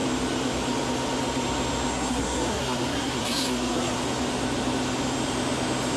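Steady mechanical hum with a constant low tone over a background hiss, and a brief high hiss about three seconds in.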